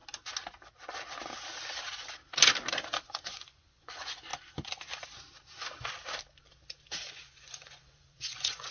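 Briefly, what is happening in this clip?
Paper being handled at close range: journal pages turned and loose sheets slid and shuffled.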